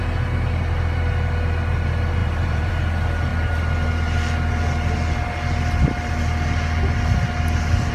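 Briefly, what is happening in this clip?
Mobile crane's diesel engine running steadily with a low drone.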